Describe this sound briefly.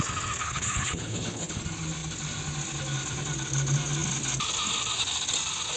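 Small electric motor and gears of a homemade soda-can RC toy tractor whirring as it drives, with a light gear rattle. The pitch of the whir changes abruptly a few times.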